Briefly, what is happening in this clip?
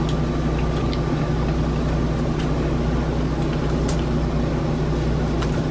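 A steady low machine hum with a thin high whine over it, and a few faint light clicks of a metal spoon against a ceramic bowl as dressing is spread.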